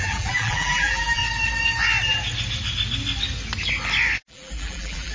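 A rooster crowing faintly: one long held call of about two seconds over a low steady background hum, with the sound dropping out for a moment near the end.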